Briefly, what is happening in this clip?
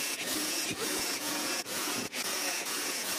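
Cordless drill-driver running in repeated spells, backing screws out of a plywood base plate: a steady hiss broken by brief dips.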